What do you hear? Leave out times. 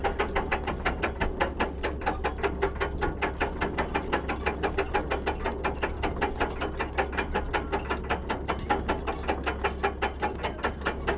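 Hand-cranked deck winch on a sailing ship.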